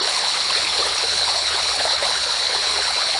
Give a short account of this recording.
Early morning, Bird calls, Brook, Zoom H2n MS+XY